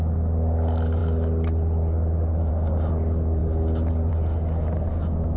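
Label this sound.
engine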